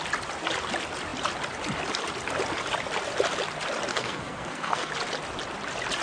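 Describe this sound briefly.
Shallow stream water running steadily, with repeated small splashes and sloshing as hands work a stringer of trout in the water.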